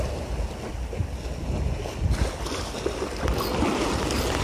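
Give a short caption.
Wind buffeting the microphone over choppy sea water, with waves lapping.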